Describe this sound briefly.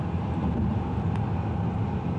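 Steady road noise of a moving car: tyre and engine hum, mostly low-pitched and even throughout.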